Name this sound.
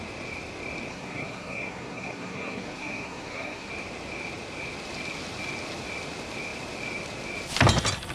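cricket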